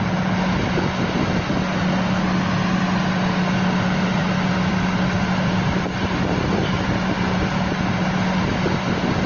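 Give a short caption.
Idling fire engine running steadily, a constant low hum over a continuous engine noise.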